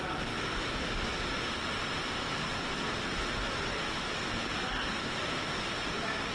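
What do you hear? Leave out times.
Steady rush of water in a rock gorge, with a few small splashes from swimmers and faint, indistinct voices.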